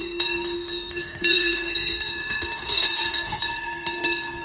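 Cowbells ringing and clanking without pause, a held metallic tone under many clapper strikes. It gets louder about one and a half seconds in.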